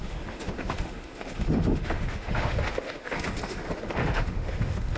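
Wind buffeting the microphone over the rattle and clatter of a mountain bike riding a rough dirt trail, with scattered knocks and clicks.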